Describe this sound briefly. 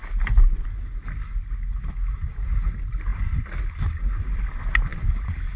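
Wind rumbling on the microphone over water sloshing around a small boat.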